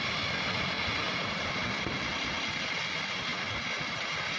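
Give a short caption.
Steady, loud roar of a flooding river in spate, muddy torrent water rushing.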